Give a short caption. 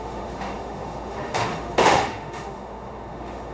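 Kitchen things being handled.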